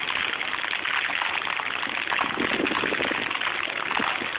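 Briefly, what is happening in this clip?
Water jets of an illuminated plaza fountain spraying and splashing down onto the basin.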